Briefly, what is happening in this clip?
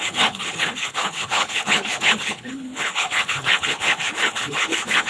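Hand saw cutting across a green bamboo pole in quick, even back-and-forth strokes. The sawing comes in three runs.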